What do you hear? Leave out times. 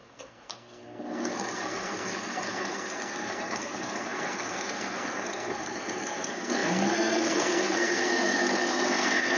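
Stand mixer with a balloon whisk whipping milk and Dream Whip powder into cream. A few clicks and knocks come first.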